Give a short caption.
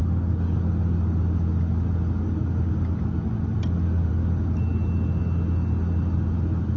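Steady, loud drone of a Dash 8-400's turboprop engines and six-bladed propellers heard from inside the cabin: a deep, even hum from the propellers beating.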